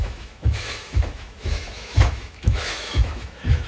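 Feet landing on a carpeted floor during star jumps (jumping jacks): a dull thud about twice a second, eight landings in a steady rhythm.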